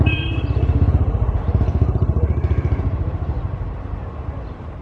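Passenger coaches of an express train rolling away on the track: a low rumble and rapid clatter of wheels on rail that fades steadily as the train recedes. A short horn toot sounds just after the start.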